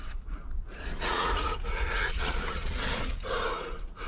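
A rock climber breathing hard, a run of loud breathy exhalations about once a second.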